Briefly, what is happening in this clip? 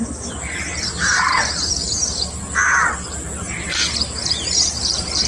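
Birds calling.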